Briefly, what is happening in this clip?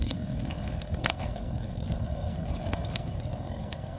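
Wind rumbling on the microphone, with a few sharp clicks or taps scattered through it.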